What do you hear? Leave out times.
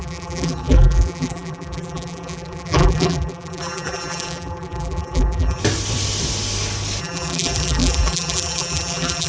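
Kitchen work: scattered knocks and clatter of pots, dishes and utensils over a steady low hum.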